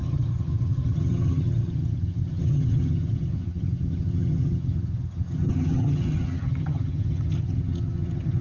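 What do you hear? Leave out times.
The V8 of a 1973 Camaro restomod running through a three-inch Hooker Blackheart exhaust, with a steady deep note.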